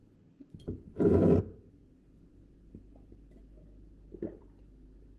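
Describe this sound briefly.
Pill packets and bottles being handled.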